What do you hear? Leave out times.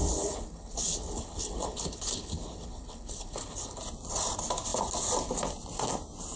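Sheets of origami paper being folded and creased by hand: irregular rustling and crinkling, fingers scraping along the folds, and the paper sliding on the tabletop, with a few sharper crackles.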